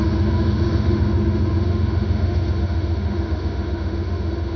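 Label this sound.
diesel locomotive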